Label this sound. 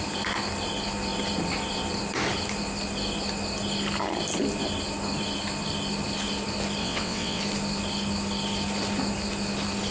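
crickets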